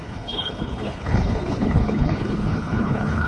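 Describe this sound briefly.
Riding a motor scooter in traffic: steady engine and road rumble.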